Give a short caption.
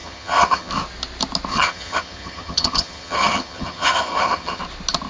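Irregular clicks and taps from a computer mouse and keyboard, with short soft rustling noises between them.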